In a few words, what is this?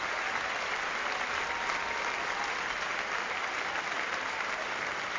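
crowd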